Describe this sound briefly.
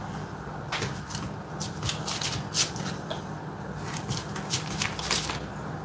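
Metal bench scraper cutting a hot sheet of toffee cookie slab on a baking tray: scattered faint, crisp scrapes and clicks as the blade is pressed down through the crisping bake, stroke after stroke.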